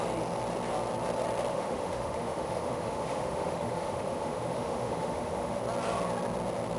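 Steady drone of the fans that drive a man-made fog tornado exhibit: an even rushing noise with a low hum of several steady tones in it.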